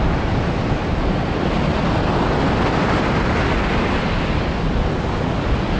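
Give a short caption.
Ocean surf breaking steadily on the beach, swelling and easing as waves come in, with wind rumbling on the microphone.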